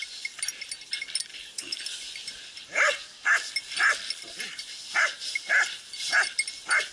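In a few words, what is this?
dog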